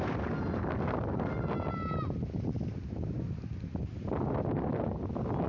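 Strong wind buffeting the microphone. A brief high-pitched call is heard about one and a half seconds in; it lasts under a second and drops in pitch as it ends.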